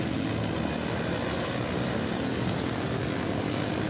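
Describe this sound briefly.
A pack of Kayo MiniGP minibikes racing past, several small high-revving engines overlapping and rising and falling in pitch as the riders shift and take the corner.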